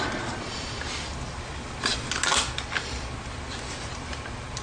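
Light clicks and taps of a metal rivet and backup washer being pressed into a hard plastic kneepad frame: a small cluster about two seconds in and a sharper click near the end.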